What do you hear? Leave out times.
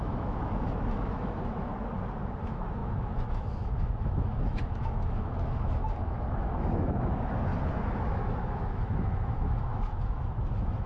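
Steady street traffic noise with wind rumbling on the microphone of a moving bicycle.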